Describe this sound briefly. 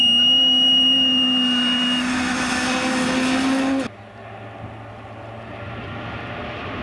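Rally cars driven flat out on a gravel stage, heard in a string of short shots.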